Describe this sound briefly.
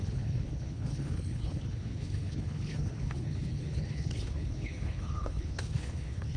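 Outdoor forest ambience: a steady low rumble with scattered light clicks and crackles, plus a few short, faint chirps.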